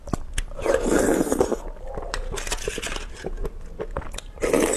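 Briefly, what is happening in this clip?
Close-up eating sounds of soft double-skin milk pudding taken off a metal spoon: many small wet mouth clicks and about five louder bursts, with the spoon scraping a foil cup.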